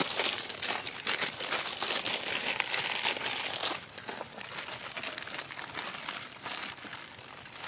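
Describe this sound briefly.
Dry instant noodle cakes being broken apart and crushed by hand on steel plates, a dense crunching crackle mixed with plastic noodle wrappers crinkling.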